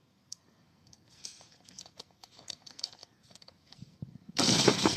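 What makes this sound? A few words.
outboard engine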